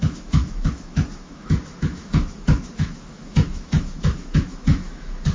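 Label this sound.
pen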